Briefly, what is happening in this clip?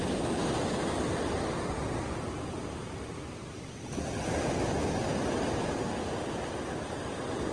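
Sea surf, waves washing in and drawing back.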